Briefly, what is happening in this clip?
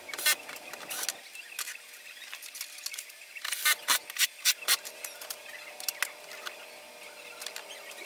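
Hand tools and metal parts worked on the plastic back of an LCD TV: clicks, clinks and knocks of screws and a steel wall-mount bracket being fitted and screwed down.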